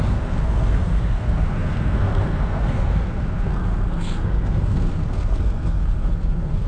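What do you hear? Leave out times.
Car driving at speed, heard from inside the cabin: a steady low rumble of tyre and engine noise.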